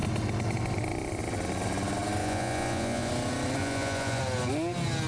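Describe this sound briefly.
Kawasaki Ninja RR 150 single-cylinder two-stroke engine running hard.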